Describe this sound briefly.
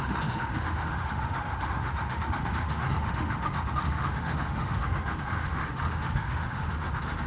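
Twin outboard motors idling steadily.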